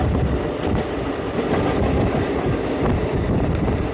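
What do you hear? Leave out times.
DMU (diesel multiple unit) train running at a good speed, heard from on board: a loud, steady rumble of wheels on the rails.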